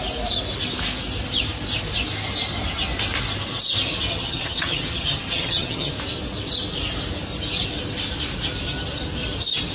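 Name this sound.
bird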